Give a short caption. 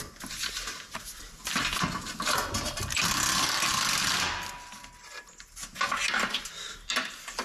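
Irregular metal knocks and clatter of a hammer and hand tools working the exhaust loose from a Toyota Hilux's underside.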